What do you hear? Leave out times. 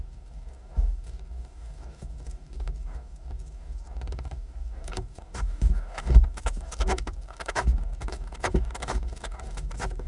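Pen scratching on paper in quick strokes as lines and ellipses are drawn, with the pen tip tapping and soft knocks of the hand on the desk.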